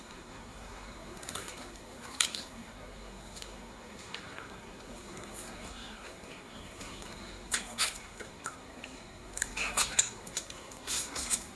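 People eating crab: soft chewing with scattered small clicks and clinks that grow busier near the end, over a steady low hum.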